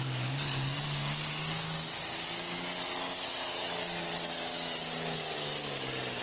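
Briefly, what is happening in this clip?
Super farm class pulling tractor's turbocharged diesel engine running flat out under load as it drags the weight-transfer sled.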